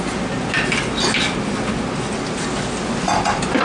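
Light clicks and knocks of a leather honing belt being fitted onto a 1"x30" belt grinder, the belt and the grinder's upper belt arm handled by hand: a few scattered clicks, then a quicker cluster of knocks in the last second. The grinder's motor is not running.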